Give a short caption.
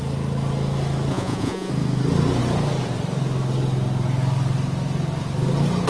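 A steady low motor hum.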